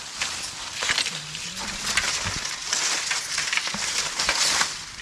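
Rustling and crunching of dry leaves and brush, with many scattered sharp snaps and crackles.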